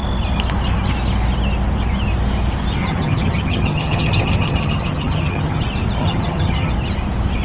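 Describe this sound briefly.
Birds chirping and singing in repeated short phrases over a steady low rumble.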